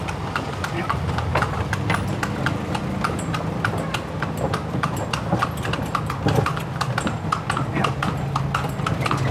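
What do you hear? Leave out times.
A horse's hooves clip-clopping steadily on a paved street as it pulls a cart, with a steady low hum underneath.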